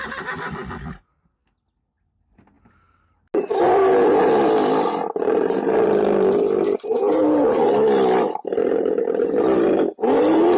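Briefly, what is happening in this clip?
A horse neighs with a quavering pitch. After a short silence, a hippopotamus calls loudly in about five long stretches, each cut off by a brief break.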